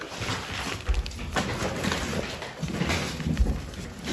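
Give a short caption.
Puppies playing in crumpled brown packing paper: the paper crinkles and rustles in irregular spurts, with thumps and paw steps on a hard floor.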